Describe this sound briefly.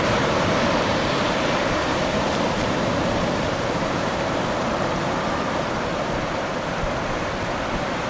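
Shallow swash washing over sand at the water's edge: a steady rush of water that swells several times as waves run in and ease back.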